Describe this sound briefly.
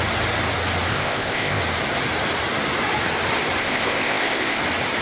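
Heavy tropical downpour, a steady even hiss of rain.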